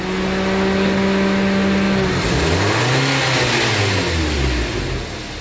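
Nissan Livina's four-cylinder petrol engine revved while parked, with the air conditioning off and an iForce plug-in module fitted. The revs are held steady for about two and a half seconds, drop, then rise and fall once more before easing back toward idle.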